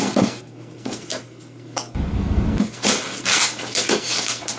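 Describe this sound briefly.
Hands working at a heavily taped cardboard box: scraping, crinkling and tearing.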